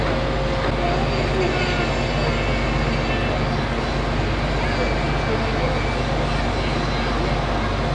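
Diesel engine of a lorry-mounted crane truck running steadily, driving the crane's hydraulics as it lowers a load.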